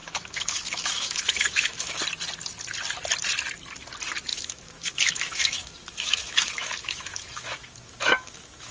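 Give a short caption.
Water pouring into a metal basin of cut fish steaks.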